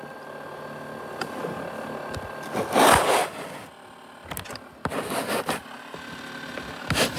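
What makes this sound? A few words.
scraping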